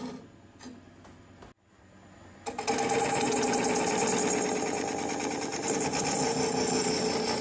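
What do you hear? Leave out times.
A turning tool cutting a spinning blank of hawthorn burl cast in epoxy resin on a wood lathe: a loud, steady scraping hiss as shavings come off.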